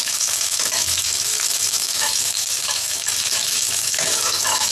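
Whole spices and raisins sizzling in hot oil and ghee in a frying pan while a spatula stirs them, with a few scrapes and knocks of the spatula against the pan.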